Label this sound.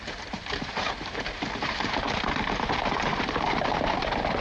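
horse hooves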